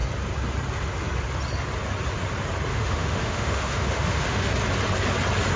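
Floodwater rushing steadily while a Mitsubishi ute wades slowly through it, its engine running and tyres splashing, growing louder as it approaches.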